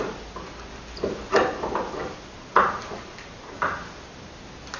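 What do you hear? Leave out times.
Screw clamps being turned and tightened by hand to press a glued ebony veneer onto a fingerboard: a run of irregular clicks and knocks.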